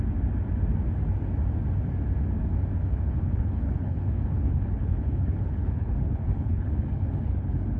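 A moving car, heard from inside: a steady low rumble of road and engine noise. It cuts off suddenly near the end.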